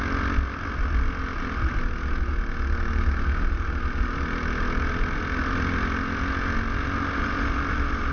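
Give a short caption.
Single-cylinder four-stroke clone engine of a peewee dirt-track racing kart running hard, heard from on board the kart. Its pitch falls and rises a few times as it laps, over a choppy rumble of wind on the microphone.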